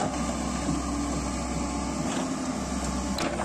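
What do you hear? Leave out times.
Komatsu crawler excavator's diesel engine running steadily under working load as the bucket digs and moves soil, with scattered knocks and scrapes from the bucket and earth.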